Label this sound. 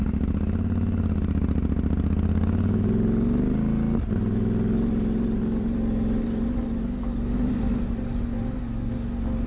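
motorcycle engine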